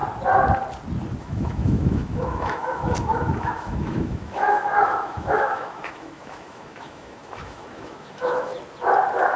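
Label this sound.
pigeon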